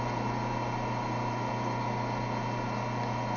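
Steady low electrical or machine hum with a faint steady higher tone, even in level throughout; no distinct clicks or knocks from the clamp being fitted.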